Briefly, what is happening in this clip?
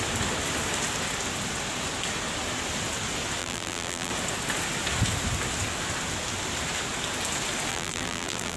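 Heavy rain pouring down steadily: a dense, even hiss with scattered sharper ticks of individual drops striking.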